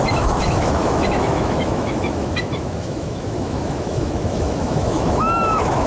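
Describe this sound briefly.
Wind rumbling on the microphone.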